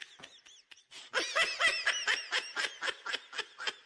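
A person laughing in quick repeated bursts of "ha-ha-ha". The laughter is softer for the first second or so, grows louder, then tails off near the end.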